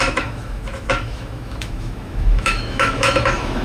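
Sharp metallic clicks and clinks from a hand ratchet and socket working the rear sprocket's nuts as they are nipped up by hand before torquing. They come in short clusters: at the start, about a second in, and a longer run in the second half.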